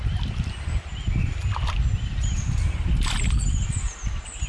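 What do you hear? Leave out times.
Birds chirping over and over in the background along a river.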